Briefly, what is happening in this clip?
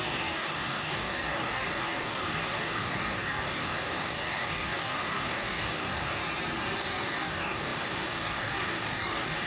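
Walt Disney World Railroad steam locomotive standing at a station, giving off a steady, even hiss with a low rumble underneath.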